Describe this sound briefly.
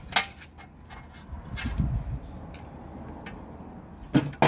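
Sharp metallic clinks of steel parts and a thin metal rod knocking against a dismantled tractor hydraulic pump's valve linkage.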